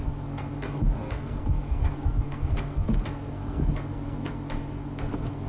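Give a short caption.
A cat licking right at the microphone.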